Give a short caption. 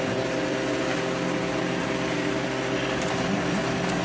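Steady electrical machine hum of a running appliance, holding several fixed tones.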